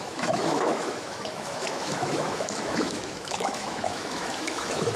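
Sea water lapping and sloshing against kayak hulls and rock walls inside a sea cave, with the splashes of paddle strokes and small irregular water ticks; the loudest splashes come about half a second to a second in.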